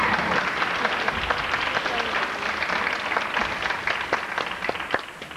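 Audience applauding after a gymnast's vault. The clapping thins out and fades near the end.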